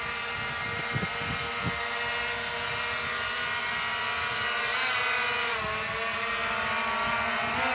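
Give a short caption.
EHang Ghost 2.0 quadcopter's four electric motors and propellers buzzing in flight with a steady multi-toned whine.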